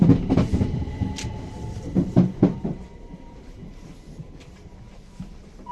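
Electric sliding door between carriages of a Class 377 train opening, with several clunks and rattles in the first three seconds, over the moving train's low rumble. A single chime tone sounds right at the end.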